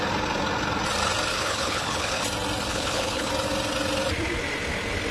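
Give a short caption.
Steady running of a motor-driven machine in an aluminium-casting workshop, with a low hum under a noisy rush. Its level jumps abruptly several times.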